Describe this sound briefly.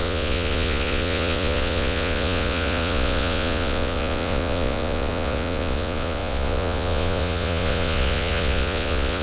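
Triumph Street Scrambler's 900 cc parallel-twin engine through a Zard aftermarket exhaust, under way: the revs climb and fall back several times as it pulls through the gears and shuts off for corners.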